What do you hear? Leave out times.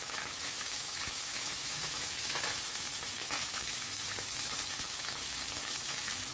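Pieces of beltfish sizzling steadily in hot oil in a pan, being fried until crispy. Metal tongs turning the pieces add scattered clicks and scrapes.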